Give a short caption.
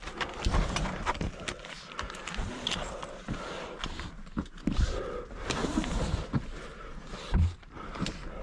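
Caving gear clinking and scraping against rock as a caver climbs on a rope: irregular metallic clicks, knocks and rustling.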